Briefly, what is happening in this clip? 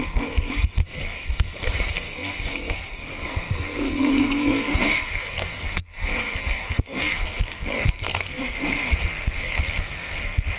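Honda enduro motorcycle engine heard from the rider's helmet camera, revving up and dropping back again and again as the bike is ridden hard over a rough dirt trail. Wind and bumps on the microphone add constant low rumbling and knocks.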